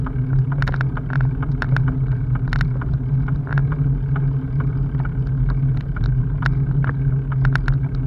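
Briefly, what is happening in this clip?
Bicycle riding over a bumpy dirt forest trail.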